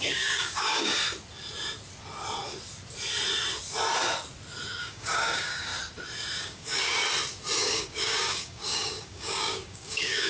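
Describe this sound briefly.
A woman breathing hard from exercise.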